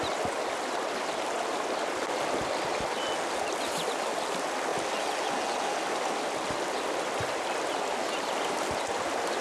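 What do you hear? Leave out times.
Shallow stream running fast over a stony bed: a steady, even rush of water.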